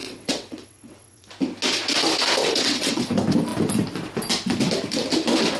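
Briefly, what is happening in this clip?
A Doberman puppy and an older dog playing.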